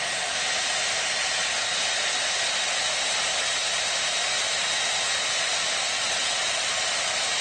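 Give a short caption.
Handheld electric hair dryer blowing on a steady setting: an even rush of air with a thin, high motor whine.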